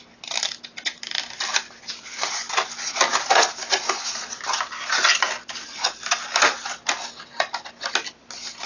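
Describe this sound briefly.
Scissors snipping into a paper envelope in short, irregular cuts, with the paper rustling as it is handled.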